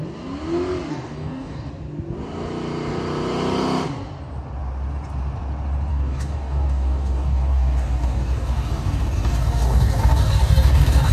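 LS1 V8 engine in a car, revved twice in quick succession, then running with a deep exhaust rumble that grows steadily louder as the car drives closer, loudest near the end.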